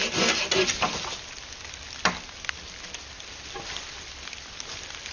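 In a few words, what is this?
hand saw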